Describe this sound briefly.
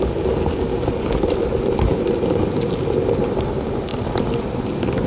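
Model Class 08 shunter running along the layout's track, heard from on board: a steady motor hum with irregular clicks and ticks of the wheels over rail joints and points, a few sharper clicks standing out.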